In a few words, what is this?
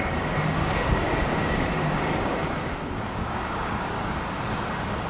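jet engine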